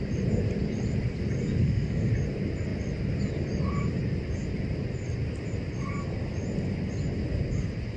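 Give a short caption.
Riverside outdoor ambience.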